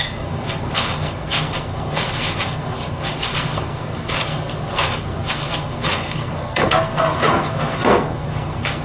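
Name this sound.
hand saw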